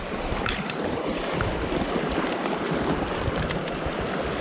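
Small creek flowing, a steady rushing hiss of running water, with a few brief clicks.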